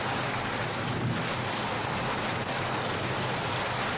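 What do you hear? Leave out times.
Steady rain falling, an even hiss that swells now and then, with a couple of brief low rumbles.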